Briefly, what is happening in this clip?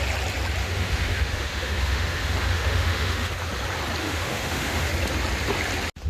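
A forest creek running steadily over rocks, with a low rumble underneath.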